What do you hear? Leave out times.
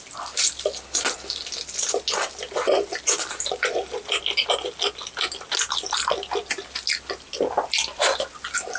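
Close-miked wet chewing and sticky mouth clicks from eating a roasted pork knuckle (schweinshaxe), irregular and continuous.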